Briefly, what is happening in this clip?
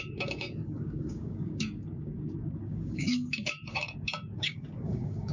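A scattering of light clicks and clinks, a few with a brief ring, over a steady low hum.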